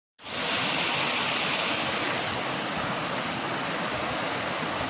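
Mountain stream rushing over rocks, a steady loud noise that starts about half a second in.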